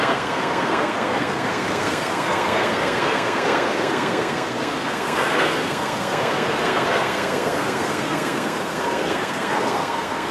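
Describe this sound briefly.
Jet airliner noise.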